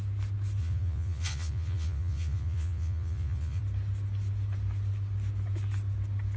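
A steady low hum, with faint scratchy rustles and small clicks from newborn Labrador retriever puppies nursing and squirming against their mother's fur.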